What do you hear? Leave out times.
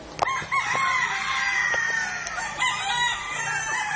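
Roosters crowing: two long crows.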